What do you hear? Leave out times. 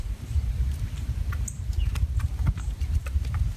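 Wild turkeys feeding on gravel: many sharp, irregular clicks of beaks pecking at the ground, with scattered short bird calls, over a loud, fluctuating low rumble.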